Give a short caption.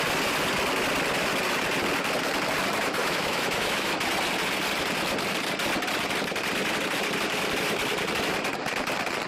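Celebratory gunfire from many guns at once: rapid, overlapping shots with no pause, loud throughout.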